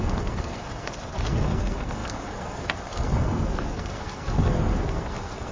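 Steady rain falling, with scattered drop ticks and low thunder rumbles that swell about four times.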